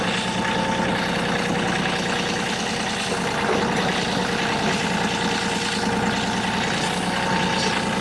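Kioti compact tractor's diesel engine running steadily at low speed while the tractor creeps forward. There is one short knock about three and a half seconds in.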